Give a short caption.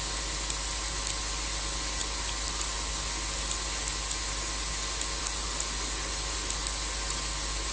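Lioness lapping water.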